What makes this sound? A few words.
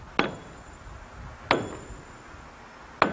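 hammer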